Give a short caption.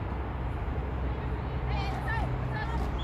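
Distant shouts and calls from players and spectators across an open sports field, over a steady low rumble of background noise.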